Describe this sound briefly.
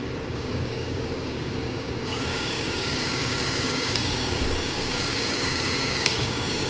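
Handheld gas soldering torch burning against a copper fitting with a steady hiss and a thin whistle, heating it for soldering.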